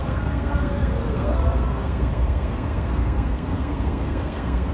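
Running noise inside a 485-series electric multiple unit train (the Kirakira Uetsu) under way: a steady low rumble from the wheels on the rails.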